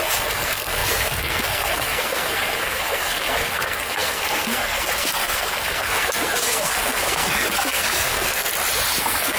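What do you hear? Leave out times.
Small creek's water flowing in a steady rush, with a couple of soft low bumps along the way.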